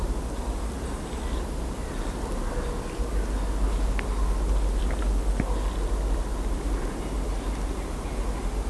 Fen Covert, Suffolk, UK - Evening phesants and buzzard; the woodland darkens
A damp, chilly January evening - pheasants squabble before roost, crows chat to each other and a buzzard mews overhead
Halesworth, UK, January 2018